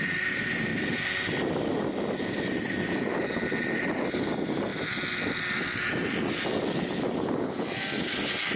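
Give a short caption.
Engine-powered radio-controlled helicopter flying with its smoke system on: a high engine and rotor whine that rises and falls in pitch several times as it manoeuvres and passes. Gusty wind buffets the microphone underneath.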